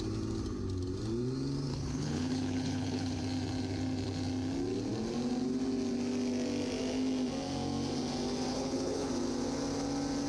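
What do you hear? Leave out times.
Turbocharged Torino straight-six drag-racing engine heard from inside the cabin.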